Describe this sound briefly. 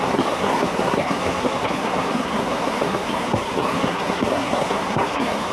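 Steady rain falling on woodland foliage and a wet path, an even hiss with scattered sharper drips.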